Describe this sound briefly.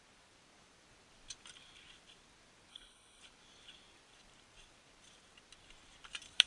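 Scattered light clicks and short scrapes of stones and sand being dug.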